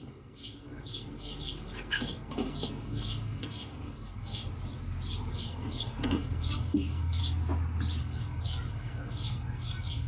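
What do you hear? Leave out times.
A steel sinker mould and metal tools clinking and rattling together as they are handled.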